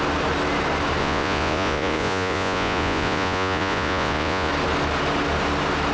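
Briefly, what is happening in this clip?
Trains standing and moving at a station platform, giving a steady, loud mechanical drone with a low rumble that holds through.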